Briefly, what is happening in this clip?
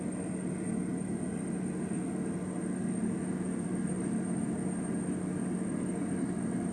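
Embraer E190 jet airliner's GE CF34 turbofan engines running at taxi power.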